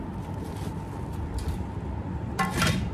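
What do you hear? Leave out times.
Thin plastic carry bag rustling and steel plates being handled as packed snacks are unpacked.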